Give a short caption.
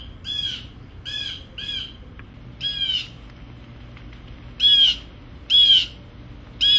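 Blue jay giving short harsh jeer calls over and over, often two or three in quick succession with brief gaps between groups. These are scolding calls aimed at a cat.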